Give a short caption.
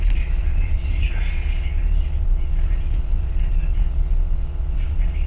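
Loud, steady electrical hum with a buzzy stack of overtones that never changes, with faint rustling and handling sounds over it.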